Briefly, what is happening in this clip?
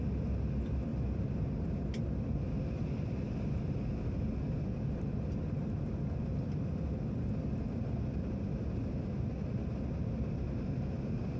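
Steady cabin noise of an airliner in flight.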